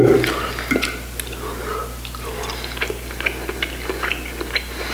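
A person chewing a mouthful of pan-fried fish, with faint scattered mouth clicks and light fork taps, after a short louder thump right at the start.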